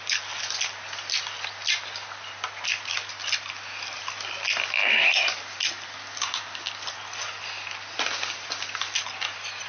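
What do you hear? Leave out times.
Close-miked eating: irregular wet smacking and chewing clicks from a mouth eating rice and Cajun seafood by hand.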